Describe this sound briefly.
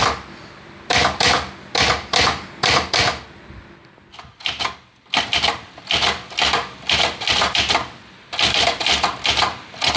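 Manual typebar typewriter being typed on: the typebars strike the paper in quick runs of several keystrokes, with short pauses between runs.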